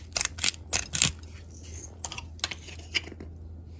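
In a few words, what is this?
spice grinder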